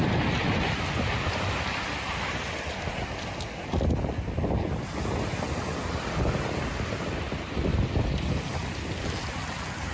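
Sea waves breaking and washing up a shingle beach, with gusty wind buffeting the microphone. Gusts surge about three and a half seconds in and twice more later.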